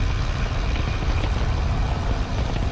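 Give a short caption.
Steady, loud rumble of wind buffeting the microphone while riding a bicycle, with road noise from the tyres mixed in.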